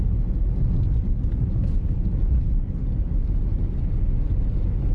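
Steady low rumble of a car driving at highway speed, heard from inside the cabin: road and engine noise.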